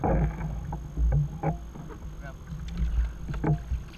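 Wind buffeting the kayak-mounted camera's microphone in low rumbling gusts, with a few knocks of gear against the kayak hull and a short muffled voice about a quarter second in.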